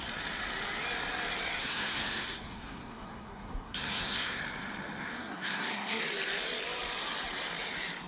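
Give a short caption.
1/8-scale Arrma Kraton EXB electric RC truggy being driven hard on a 6S LiPo: motor and tyre noise surging and easing in repeated bursts as it accelerates and brakes.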